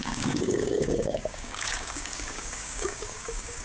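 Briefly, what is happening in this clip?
Frozen plastic cola bottle being squeezed and kneaded: the plastic crackles and the icy cola slush inside crunches in many sharp clicks, with melted cola splashing and dripping into a plastic tray.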